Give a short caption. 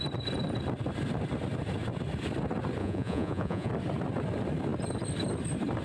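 Motorcycle riding at a steady pace, its engine running under a heavy, steady rumble of wind and road noise on the rider's camera microphone.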